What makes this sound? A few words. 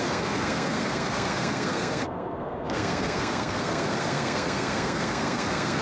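water ambience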